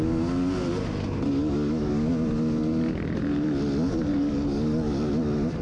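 Dirt bike engine running while ridden along a trail, its note rising and falling with the throttle.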